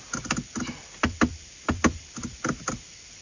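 A run of short, irregular clicks from a BMW iDrive rotary controller being turned and pressed. The clicks stop about three seconds in.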